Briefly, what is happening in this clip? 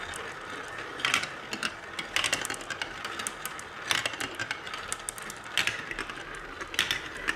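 Marbles rolling around plastic funnels and through plastic tubes of a marble run: a steady rolling rattle with frequent sharp clicks as the marbles knock together and drop onto the track.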